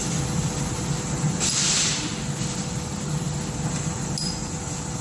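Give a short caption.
Steady workshop machinery noise from welding equipment, a hum under an even hiss.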